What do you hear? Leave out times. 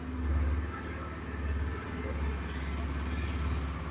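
Yezdi motorcycle's 334 cc single-cylinder engine idling just after starting.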